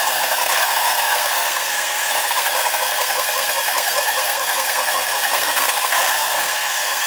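SeeMeCNC Orion delta 3D printer's stepper motors running through a print, played back at ten times speed: a steady, thin, high whine that wavers rapidly up and down in pitch, over a constant hiss.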